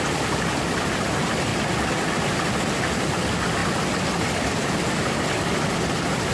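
Steady rushing of a small rocky mountain stream and its little waterfall, an even, unbroken water noise.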